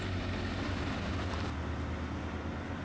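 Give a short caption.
JCB 403 compact wheel loader's diesel engine running steadily, its note shifting as the machine works in and out of the barn.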